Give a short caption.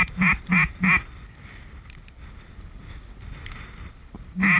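Loud runs of quick duck quacks, about six to ten quacks per run, four runs in all, the last one slower with fewer quacks. A steady wind noise lies under it.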